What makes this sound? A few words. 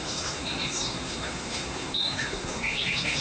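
bird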